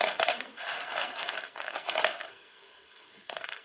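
Freshly fried rice-flour fryums (charodi) crunching and crackling as they are broken and stirred by hand on a steel plate, for about two and a half seconds. A single short click follows near the end.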